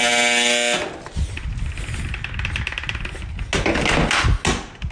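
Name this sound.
washing machine buzzer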